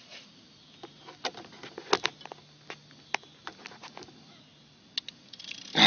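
Rod-and-reel handling during a fight with a large blue catfish: irregular clicks and knocks with a faint low hum, then a short loud rush of noise about five and a half seconds in.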